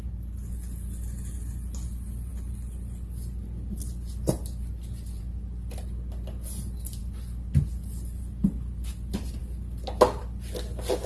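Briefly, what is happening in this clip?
Plastic paint bottles and a paint cup being handled while acrylic paint is mixed: a scattering of short clicks and knocks.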